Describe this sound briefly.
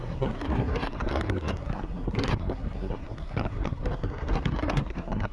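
Wind rushing and buffeting over the microphone of a motorcycle-mounted camcorder while a BMW K1200R Sport rides along at a steady road speed, its inline-four engine running underneath at steady moderate revs.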